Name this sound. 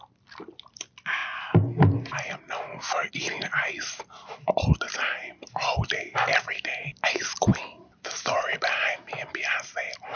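soda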